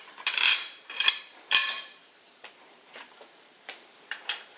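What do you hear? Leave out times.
Heavy steel-framed kiln door being shut and barred: a series of loud metal clanks with a short ringing tone as the iron locking bar is slid across and dropped into its brackets.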